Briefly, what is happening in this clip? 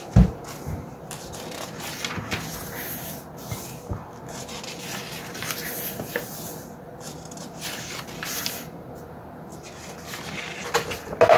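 Pages of a thick hardcover book with index tabs being leafed through by hand: paper rustling and sliding, with scattered sharp taps and clicks.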